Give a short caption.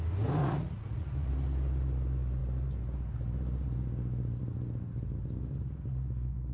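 A 454 cubic-inch V8 in a 1967 Chevrolet C10 pickup idles steadily.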